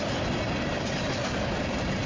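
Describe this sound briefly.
Loaded freight cars (tank cars and covered hoppers) rolling past over a level crossing, a steady rumble of wheels on rail.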